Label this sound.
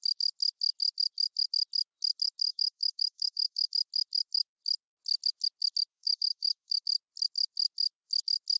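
insect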